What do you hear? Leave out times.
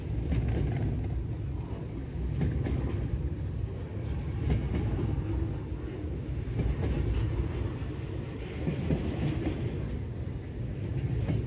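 Double-stack intermodal freight train's well cars rolling past close by.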